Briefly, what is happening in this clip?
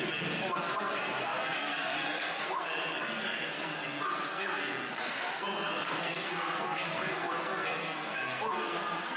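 Spectators in an ice hockey arena, many voices talking and calling out at once in a large, echoing hall.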